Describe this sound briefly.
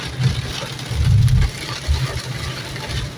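Inside a car driving through heavy rain: a steady low engine and road hum under the even hiss of rain on the windscreen and bodywork.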